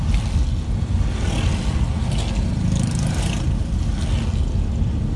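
Steady low drone of a car driving, heard from inside the cabin, with swells of hiss about a third of the way in as oncoming motorcycles and cars pass on the wet road.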